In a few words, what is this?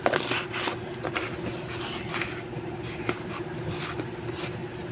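food handling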